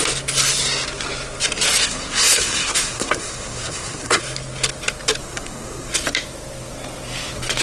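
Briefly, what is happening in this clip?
A stiff paper card handled in the hands: scattered crisp crinkles, flicks and rustles, a dozen or so, irregularly spaced, over a low steady hum.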